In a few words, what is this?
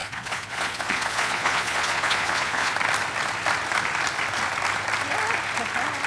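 applause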